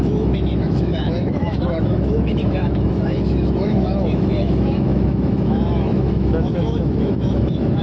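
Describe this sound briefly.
A motor running steadily and loudly close by, a continuous low drone with no change in pace, with indistinct voices over it.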